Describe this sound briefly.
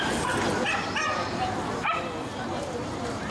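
Dogs barking and yipping repeatedly over background crowd chatter.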